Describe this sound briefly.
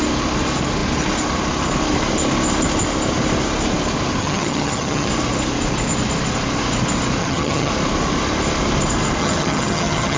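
Motorcycle engine running steadily while riding over a gravel forest road, with tyre and road noise from the loose surface mixed in.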